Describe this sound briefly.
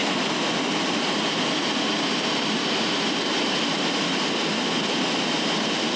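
Steady jet engine and airflow noise heard inside the cockpit of a two-seat jet in flight, with a high whine that shifts in pitch a few times.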